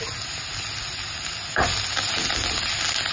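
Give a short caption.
A few scattered knocks and clicks.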